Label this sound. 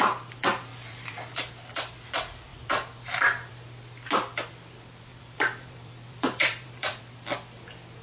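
mouth click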